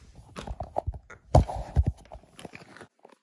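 A plastic toy figure is handled and tapped along a wooden floor: a run of uneven light taps and knocks. The sound cuts off about three seconds in.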